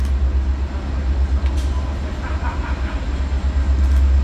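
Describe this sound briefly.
Diesel-electric freight locomotives, an NR-class unit leading two AN-class units, approaching at speed.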